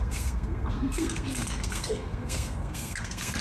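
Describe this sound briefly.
Rust-Oleum camo aerosol spray paint can hissing in many short repeated bursts as a base coat is sprayed on, with a few sharp clicks in between.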